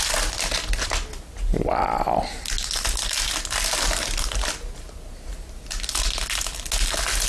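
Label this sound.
foil wrapper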